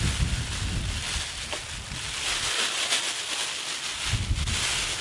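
Wind buffeting the microphone in gusts as a low rumble, easing off for a second or two around the middle. Over it comes the crinkle of a clear plastic bag being pulled open around a cooking pot.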